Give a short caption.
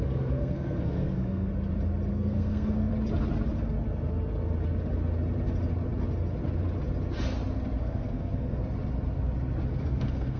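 Mercedes-Benz Citaro bus engine and ZF Ecomat automatic gearbox running under way, heard from inside the passenger saloon.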